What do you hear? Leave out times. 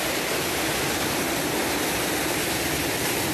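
Small ocean waves breaking and washing up a sandy beach.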